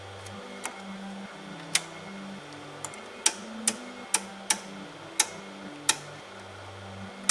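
Oscilloscope selector knobs being clicked through their detents: about a dozen sharp, irregular clicks, with a quick run of three near the end.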